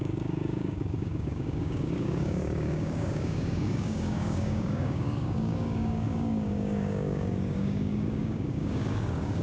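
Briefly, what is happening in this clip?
Pit bike's single-cylinder four-stroke engine accelerating hard.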